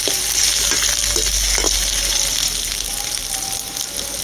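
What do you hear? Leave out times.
Brinjal (eggplant) pieces sizzling as they shallow-fry in hot oil in a metal kadai, with a perforated metal spatula clinking and scraping against the pan a few times as they are stirred.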